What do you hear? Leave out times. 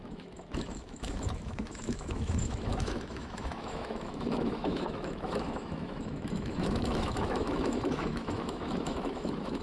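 Electric hardtail mountain bike riding down a rough, rooty and rocky trail: tyres rolling over dirt and roots, with many sharp knocks and clattering from the bike over the bumps.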